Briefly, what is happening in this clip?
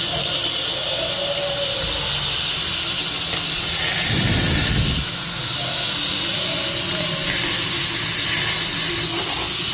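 Steady background hiss.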